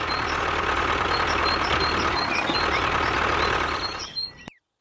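Tractor engine running steadily, then fading out about four seconds in, followed by a moment of silence.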